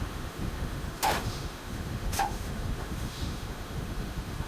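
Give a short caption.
Meat cleaver chopping a crispy roast suckling pig on a thick wooden chopping block.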